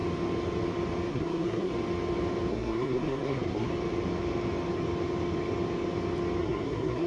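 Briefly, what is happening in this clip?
Gas forge burner running with a steady roar and a constant hum.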